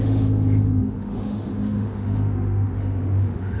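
Low steady hum of a motor vehicle's engine, dropping in level after about a second and then lingering faintly, with a soft breathy hiss about one and a half seconds in.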